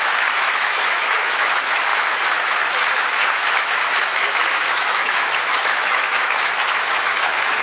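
A large audience applauding, a dense, steady clapping of many hands.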